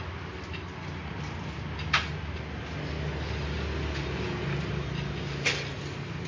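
Steady low machine hum, with two sharp metallic clicks a few seconds apart as a thin steel cylinder head gasket is handled against the bare engine block.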